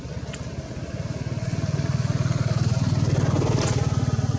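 Engine of a passing motor vehicle, a low steady hum that grows louder to a peak about three and a half seconds in, then fades a little. A short sharp sound stands out near the loudest point.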